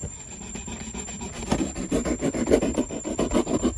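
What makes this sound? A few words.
box cutter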